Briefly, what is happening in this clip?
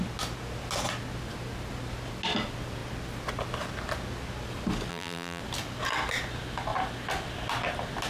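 Hands handling a new iPod touch: irregular clicks, taps and light rustles, with a few sharper clacks.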